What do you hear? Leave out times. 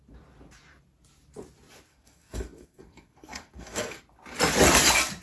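Rummaging through a zippered fabric tool bag and handling toys on a carpeted floor: a string of small knocks and clicks.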